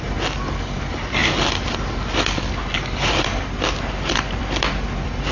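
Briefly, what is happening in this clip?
A mouthful of ice coated in matcha powder being chewed.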